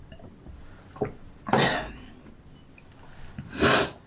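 A woman drinking water from a glass, followed by breathy exhalations: one just under two seconds in and a louder one about four seconds in.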